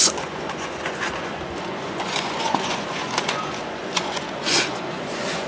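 A person eating from a takeout container: two short, loud noisy bursts right at the start, then scattered small clicks and rustles.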